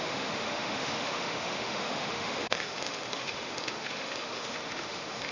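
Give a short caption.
Steady rush of flowing stream water.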